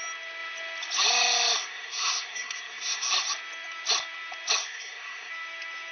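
Juki industrial sewing machine stitching in several short bursts, the longest and loudest about a second in, over the steady hum of its motor.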